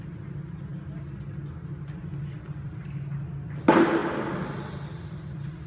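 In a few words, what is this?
impact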